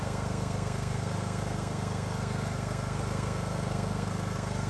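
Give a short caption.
A 2006 Craftsman YS4500 lawn tractor's engine running at a steady speed while plowing snow.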